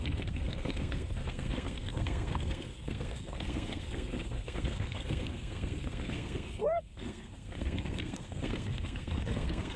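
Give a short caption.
Mountain bike riding down a dirt singletrack heard from a GoPro on the rider: a constant low rumble of wind and tyres, with steady rattling and knocking from the bike over roots and rocks.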